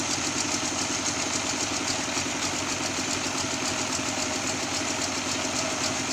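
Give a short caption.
Sawmill engine running steadily, holding the same pitch and level throughout.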